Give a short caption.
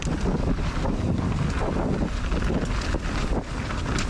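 Wind buffeting a GoPro's microphone while riding a mountain bike down a trail, with a steady low rumble from the tyres on the dirt and frequent knocks and rattles from the bike over rough ground.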